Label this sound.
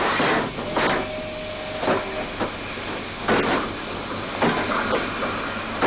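steam locomotive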